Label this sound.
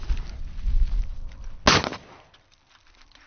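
revolver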